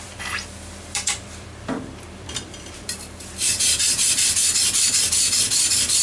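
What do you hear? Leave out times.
Steel blade of a bunka kitchen knife stroked rapidly back and forth on a water-soaked whetstone, a fast, regular rasping.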